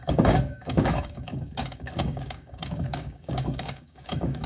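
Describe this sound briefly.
Metal tool knocks and clatter from dismantling an old air-compressor motor with a screwdriver.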